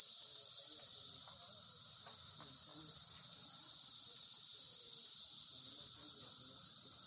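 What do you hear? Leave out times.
Brood X periodical cicadas in a massed chorus from the trees. The sound is a loud, unbroken, high-pitched drone, with a fainter lower steady tone beneath it. It is ear-numbing.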